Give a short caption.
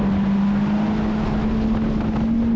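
Yamaha VX Cruiser HO WaveRunner's 1.8-litre four-stroke engine running hard at cruising speed, a steady drone over the hiss of the jet and spray.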